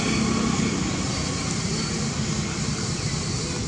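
Steady low rumble with a fainter hiss above it, unchanging throughout, like distant engine or traffic noise.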